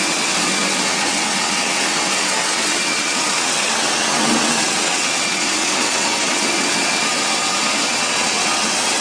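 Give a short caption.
Table saw fitted with an abrasive metal-cutting disc, grinding steadily through metal stock.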